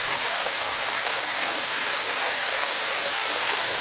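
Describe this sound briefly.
Steady rush of a stream flowing over rocks, an even hiss that does not change.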